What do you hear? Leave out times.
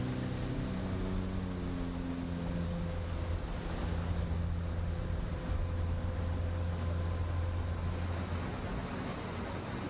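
A boat's motor running under way.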